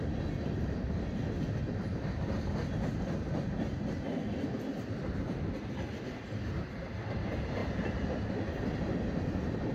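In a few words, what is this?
freight train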